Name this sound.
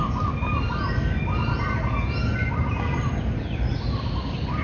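bird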